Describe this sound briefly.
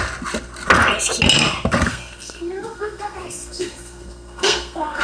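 Plastic ice cube tray being worked: a string of sharp cracks, knocks and clatters as ice cubes are loosened and knocked about in the tray.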